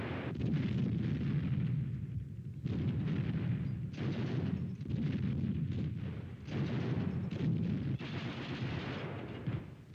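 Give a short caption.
Battle sounds of gunfire and artillery fire: a dense, continuous run of shots and blasts with machine-gun bursts mixed in.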